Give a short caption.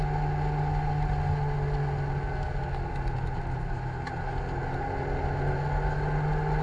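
Lotus Elise 111R's 1.8-litre four-cylinder VVTL-i engine running hard at high revs, with wind and road noise in the open cockpit.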